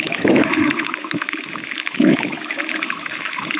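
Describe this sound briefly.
Underwater sound picked up by a submerged camera: water moving and gurgling around it, dotted with many small clicks.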